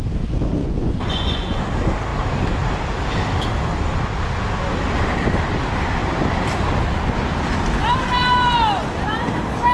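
Wind buffeting the microphone over the steady low rumble of inline skate wheels rolling on pavement. Near the end come two short, high, rising-and-falling calls.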